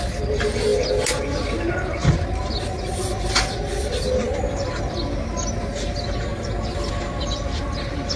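Chillies being turned by hand on a wire grill over a charcoal stove: a sharp click about a second in, a dull knock a second later and another light click. Birds chirp and voices murmur in the distance.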